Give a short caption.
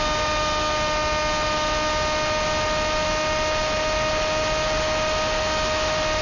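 Steady, high-pitched electric whine of a small brushless motor and propeller at constant throttle.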